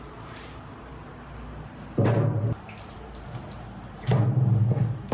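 Water splashing and sloshing in a large aluminium cooking pot as raw heads and trotters are washed and moved by hand, with three louder splashes spaced about a second or two apart.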